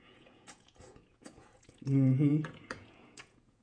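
Close-up eating sounds of a mouthful of spaghetti: soft slurping and chewing with a few sharp clicks. There is a short hummed voice sound about one and a half seconds in.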